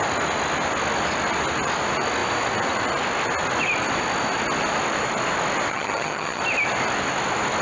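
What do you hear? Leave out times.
Steady insect hum with scattered short, high bird chirps, some coming in quick little clusters.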